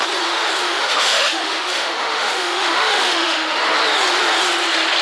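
Formula 2 cars' turbocharged V6 engines running flat out as the pack passes, heard through a TV broadcast feed. The engine note keeps bending up and down in pitch over a dense, steady noise.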